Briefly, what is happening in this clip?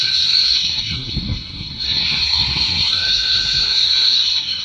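Electric jigging reel's motor whining as it winds in line.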